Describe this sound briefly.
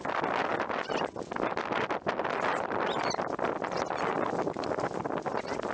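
Water from a garden hose splashing over long hair and onto the ground.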